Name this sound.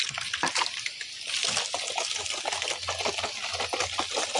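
pouring liquid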